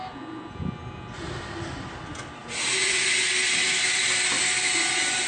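A train's compressed-air brakes releasing with a loud hiss that comes in suddenly about three seconds in and slowly tapers off near the end. A fainter hiss builds before it.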